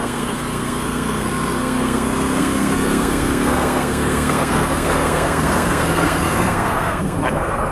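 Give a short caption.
Underbone motorcycle engine running and revving up in repeated rising sweeps, getting louder as the bike gathers speed.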